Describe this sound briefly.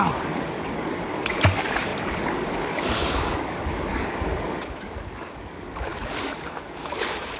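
River water splashing and sloshing as a person swims, over the steady rush of the stream.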